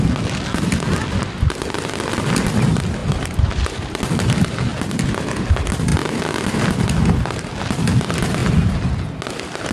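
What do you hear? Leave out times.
Aerial fireworks display: shells bursting overhead in a dense, continuous run of bangs and crackling.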